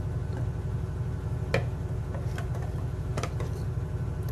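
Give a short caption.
Metal spoon stirring spinach batter in a blender jar, clinking lightly against the jar a few times, over a steady low hum.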